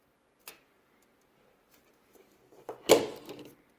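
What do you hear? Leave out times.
Handling clicks from a Stanley Lever Lock tape measure's steel blade and sliding end hook: two single sharp clicks.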